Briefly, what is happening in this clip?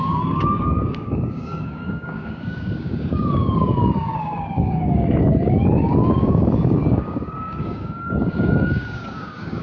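Emergency siren wailing slowly.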